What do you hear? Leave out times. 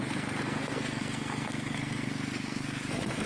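A motor running steadily with a low, even hum.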